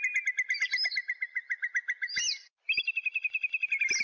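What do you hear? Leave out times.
Recorded call of the gajahan, a curlew, played as a hunting lure.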